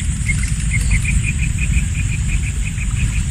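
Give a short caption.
Insects chirping.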